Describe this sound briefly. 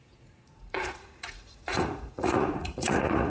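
Kitchen knife chopping boiled pork heart on a wooden cutting board.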